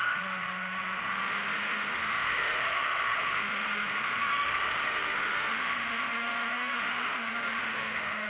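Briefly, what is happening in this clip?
Rally car engine heard from inside the cabin at speed on a dirt road, revs rising and falling through gear changes, over a steady hiss of tyre and road noise.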